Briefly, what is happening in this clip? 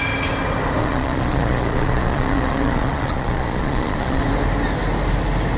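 Scania 111's six-cylinder diesel engine running steadily as the truck pulls away at low speed and turns.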